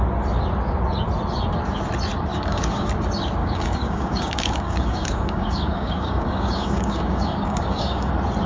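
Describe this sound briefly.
Outdoor ambience: a steady low background hum with many short, high chirps scattered through it.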